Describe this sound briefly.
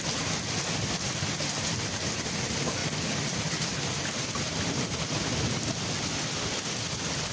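Steady rain falling, with rolling thunder rumbling low underneath it throughout.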